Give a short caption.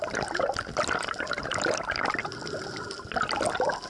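Water sloshing and gurgling around a camera held just under the sea's surface, in irregular surges.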